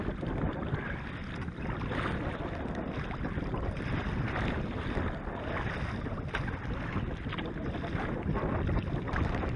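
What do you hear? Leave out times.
Wind rushing over the microphone, with choppy lake water splashing against a kayak's bow.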